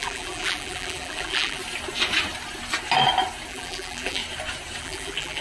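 Pork simmering in liquid in a covered pan, with faint bubbling and scattered soft pops, and a short clink just over two and a half seconds in.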